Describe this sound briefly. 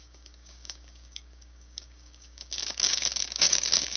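Plastic snack bag of cheese curls crinkling as it is pulled open.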